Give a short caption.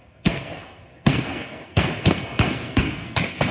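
Small-arms gunfire firing blank rounds.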